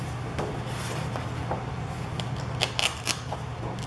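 Sheets of 12x12 scrapbook paper being handled: rustling and crackling as a sheet is flipped over and pressed flat by hand, with a cluster of sharp crackles about three seconds in, over a steady low hum.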